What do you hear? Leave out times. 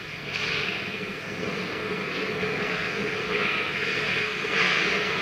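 Ice rink ambience.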